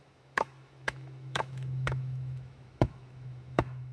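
A wooden baton striking the spine of a Hultafors OK4 bushcraft knife, driving the blade down through a knotty piece of dry maple. There are about nine sharp wooden knocks at uneven intervals, roughly one every half second.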